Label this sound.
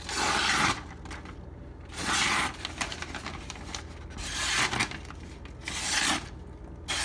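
cleaver cutting paper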